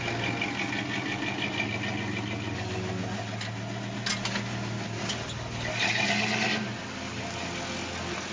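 A car engine idling steadily, with a few short clicks over it.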